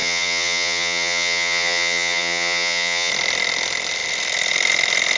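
Small two-piston gamma-type Stirling engine with a belt-driven generator running steadily, a continuous mechanical whir with a high steady whine; its metal-on-metal parts are freshly lubricated with graphite for smoother, quieter running.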